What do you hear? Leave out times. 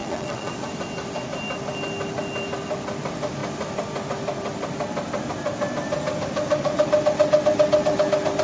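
Gallus EM 510 slitter rewinder running: a steady mechanical hum with several held tones.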